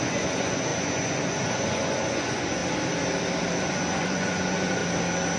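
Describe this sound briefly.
Single-screw snack pellet extruder line running.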